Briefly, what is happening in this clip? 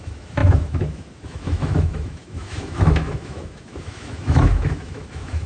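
A duvet being stuffed by hand into a front-loading washing machine's drum.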